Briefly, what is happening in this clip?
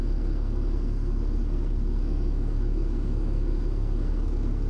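Cummins ISL straight-six diesel engine of a 2006 Orion VII bus running steadily and loudly.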